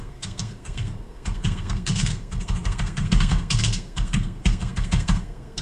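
Computer keyboard typing: a faint, continuous run of quick, uneven keystrokes.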